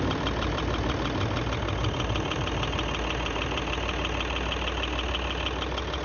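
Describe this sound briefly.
Hino J08C six-cylinder diesel truck engine idling with an abnormal noise, which the mechanic traces to the engine-driven air compressor.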